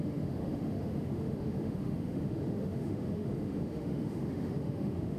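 Steady cabin noise inside an Airbus A319 on descent: jet engine and airflow rumble heard from a seat over the wing, with a faint steady hum.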